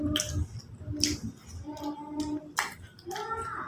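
Close-miked eating by hand: sharp wet clicks and smacks of a mouth chewing curry and rice, about one a second, with a few short low hums between them.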